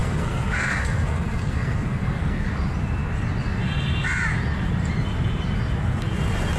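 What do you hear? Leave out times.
House crows cawing.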